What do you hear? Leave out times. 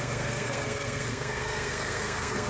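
Case 224 garden tractor's engine and hydraulic drive running steadily under load while plowing snow, heard from inside its cab, with a few steady whining tones that shift slightly in pitch.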